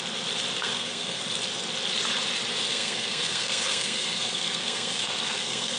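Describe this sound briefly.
King salmon fillets sizzling in butter in a frying pan, a steady sizzle with light clicks of a spoon basting them against the pan.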